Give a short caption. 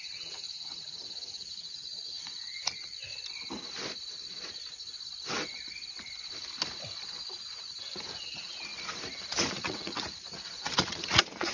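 Irregular knocks, thumps and splashes as a caught fish is lifted and handled in a landing net on a fishing platform.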